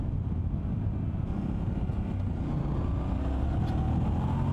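Yamaha Ténéré 700's 689 cc parallel-twin engine running under way with a rushing noise of wind and road; from about two seconds in its note rises steadily as the bike accelerates.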